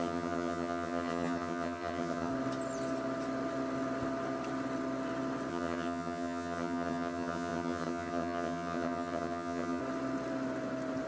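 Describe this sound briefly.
Chicken adobo simmering in soy sauce in a wok under a steady machine hum of several tones, with a few sharp clicks of the metal spoon against the pan.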